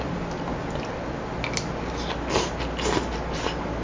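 Close-miked mouth sounds of a person eating a spoonful of maratang noodles with rice: a scatter of short wet smacks and clicks, the loudest about two and a half seconds in.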